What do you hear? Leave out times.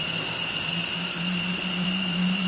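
Steady high-pitched turbine whine of aircraft machinery on a flightline over a low hum.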